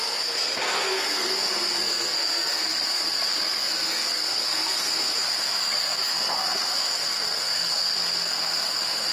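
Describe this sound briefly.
Steady high-pitched insect chorus in the forest undergrowth, two unbroken buzzing tones held throughout, with a few soft clicks or rustles.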